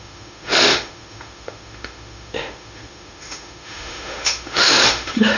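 A woman's short "ah!" cry falling in pitch at the start, then two breathy puffs of air, about half a second in and near the end, the second louder. A few faint snips of scissors cutting hair fall in between.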